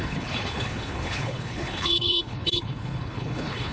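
Motorcycle engine running steadily under way, with two short vehicle-horn toots a little past one and a half seconds in.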